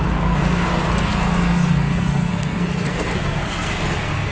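A motor vehicle's engine running close by: a steady low hum that grows a little louder about two seconds in, then eases off.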